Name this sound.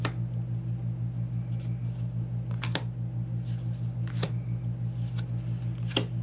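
photocards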